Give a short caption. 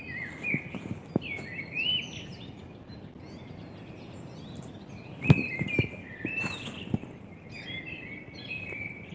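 Small birds chirping and twittering in short clusters of quick high notes, on and off throughout, with a few faint knocks between them.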